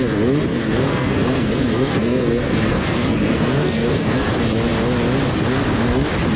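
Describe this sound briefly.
Beta RR250 two-stroke enduro motorcycle engine running hard, its pitch rising and falling again and again as the throttle is worked while riding through sand. The sound is picked up by a camera mounted on the bike.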